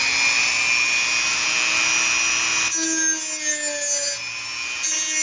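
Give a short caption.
Dremel rotary tool with a sanding drum, run at about half speed, sharpening the edge of a hardened steel lawnmower blade. Its whine rises as the motor spins up.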